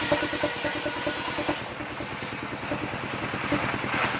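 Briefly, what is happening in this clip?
Engine-driven circular saw of a mobile sawmill running steadily while boards are fed through the blade and ripped into battens. The engine's fast pulse runs underneath, and the saw's note shifts as each cut starts and finishes.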